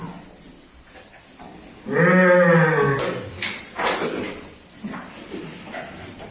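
Horned bull mooing: the end of one call right at the start, then one full call of about a second, starting about two seconds in and dropping in pitch as it ends. A few short clinks follow.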